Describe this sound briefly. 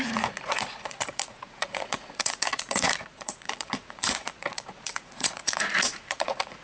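Fingernails picking and scratching at the tight plastic shrink-wrap on a small cardboard blind box, giving irregular crinkles and sharp clicks.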